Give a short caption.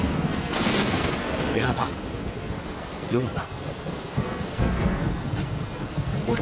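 Thunderstorm: steady rain with low rolling thunder.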